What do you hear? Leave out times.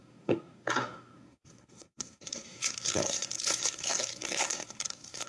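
Light scattered taps and clicks of trading cards being handled and set down.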